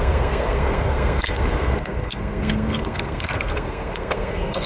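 Small scattered clicks and taps of a flathead screwdriver working the terminal screws of a plastic circuit breaker, over a low rumble that fades out about two seconds in.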